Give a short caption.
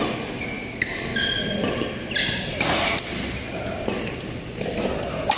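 Badminton play.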